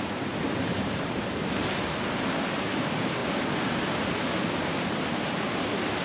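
Sea surf washing against a rocky shore, a steady rush of breaking water.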